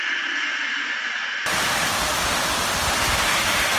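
Steady hiss for the first second and a half, then an abrupt cut to the heavy rain and wind of a hurricane: a dense, even rushing hiss with some low buffeting.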